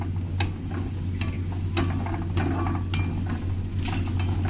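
Irregular metal clicks and knocks of a utensil against cookware, several times over the few seconds, over a steady low hum.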